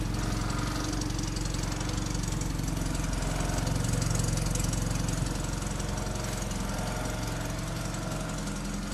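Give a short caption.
Land Rover Series III fire engine's engine idling steadily.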